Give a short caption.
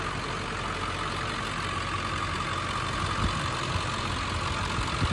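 Ford 7.3L Power Stroke turbo-diesel V8 idling steadily, heard from the open engine bay, with a steady high whine over the engine sound.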